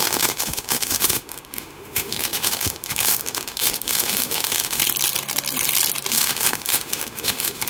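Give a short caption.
Plastic wrapper of a trading-card pack crinkling and tearing as it is worked open by hand, with irregular sharp crackles throughout.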